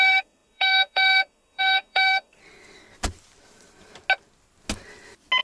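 A metal detector beeps in three double beeps about a second apart, each a short, steady, high tone. The tone marks a non-ferrous metal target in the ground. After the beeps stop, a few faint knocks follow.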